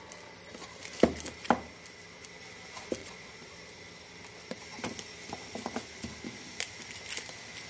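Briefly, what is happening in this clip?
A phone's cardboard box being handled and its clear plastic shrink-wrap peeled off, with scattered taps, clicks and crinkles.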